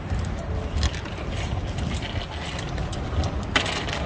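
Child's small bicycle with training wheels rolling over pavement, the training wheels rattling and scraping, over a low rumble. A louder rush of noise comes in near the end.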